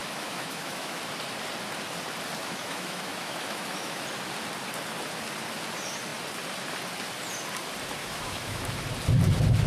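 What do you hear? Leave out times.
Steady rain.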